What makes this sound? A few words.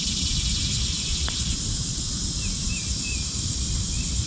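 golf putt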